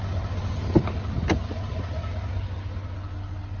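Steady low hum of a pickup truck idling, with two short clicks of the door handle and latch as the front door is opened, about a second in and again half a second later.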